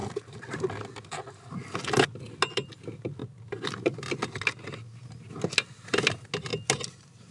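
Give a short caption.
New ignition lock cylinder, key in it, being jiggled and pushed into a Mercedes 300D's steering column lock housing.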